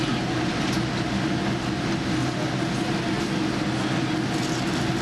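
Steady cabin noise inside a Boeing 787-9 whose General Electric GEnx engines run at idle while it taxis, an even rumble with a few low steady tones.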